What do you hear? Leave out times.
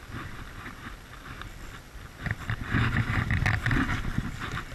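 Water splashing as a hooked carp thrashes at the edge of the bank, in two bursts.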